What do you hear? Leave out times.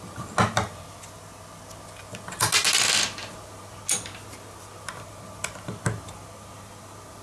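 Plastic K'nex pieces clicking and clattering as they are handled and snapped together by hand: scattered sharp clicks.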